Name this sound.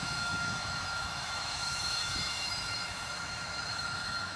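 jet engine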